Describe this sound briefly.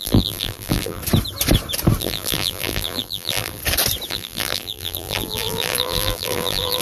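Baby chicks peeping steadily in quick high chirps.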